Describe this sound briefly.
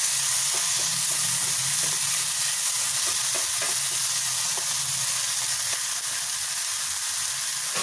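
Tempering in hot oil in a kadai: sharp crackling pops of seeds spluttering.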